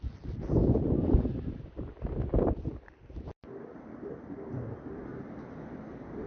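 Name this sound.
wind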